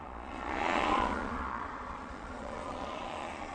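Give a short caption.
Traffic passing on the road outside, heard from inside a parked car: a few swells of tyre and engine noise.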